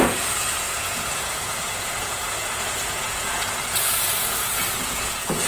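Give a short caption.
Tomato-onion mixture sizzling steadily in a pan while a wooden spatula stirs it, scraping and knocking against the pan now and then.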